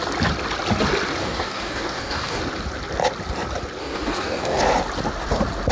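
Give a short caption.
River water rushing over shallow riffles around a drifting kayak, a steady wash. A few short louder splashes and knocks come through.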